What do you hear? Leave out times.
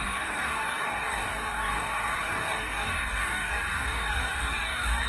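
Onboard sound of a wingless sprint car's engine at racing speed on a dirt oval, its pitch rising and falling over and over as the driver gets on and off the throttle through the turns, over a heavy low rumble.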